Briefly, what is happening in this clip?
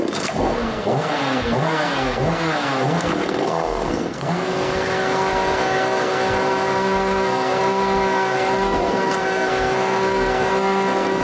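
Tanaka PMS-330A two-stroke chainsaw engine running, revved up and down several times with the throttle.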